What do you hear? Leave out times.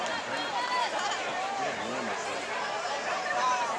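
Spectators at a high-school football stadium chattering, many voices overlapping at once with no single voice standing out.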